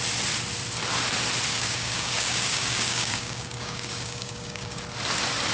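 Dry dead plant stalks and straw rustling and crackling as they are gathered and pulled from a garden bed, in a few separate spells of rustling.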